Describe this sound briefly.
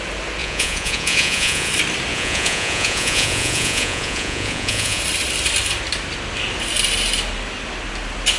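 Electric arc welding on a bus exhaust pipe: the arc crackles and sputters in irregular stretches, with brief lulls between.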